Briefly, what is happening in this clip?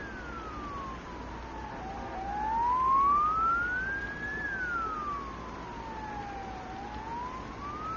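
Emergency vehicle siren in a slow wail.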